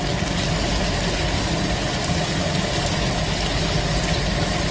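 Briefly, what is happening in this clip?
Pork rib pieces frying in hot oil in a pan, a steady sizzle over a low steady hum.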